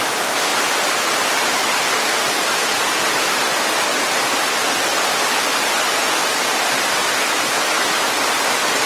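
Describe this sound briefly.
Tsukimachi Falls, a waterfall pouring down a rock face into its pool, giving an even, unbroken rush of falling water.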